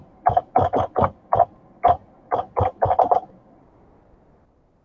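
Typing on a computer keyboard: a quick, irregular run of key clicks that stops about three and a half seconds in.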